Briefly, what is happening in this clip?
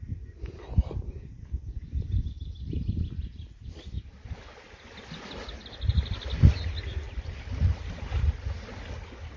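Wind buffeting the microphone as a fluctuating low rumble.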